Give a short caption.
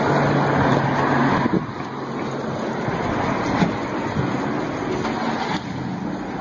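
Street traffic: cars going by on a town street.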